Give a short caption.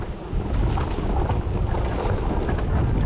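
Mountain bike riding over a rough, stony trail: steady rushing wind on the microphone with many small clicks and knocks from the tyres hitting stones and the bike rattling.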